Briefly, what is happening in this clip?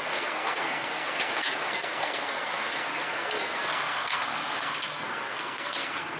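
Street-stall cooking: a steady hiss of a gas burner and frying food, with irregular sharp clinks of metal utensils against a pan.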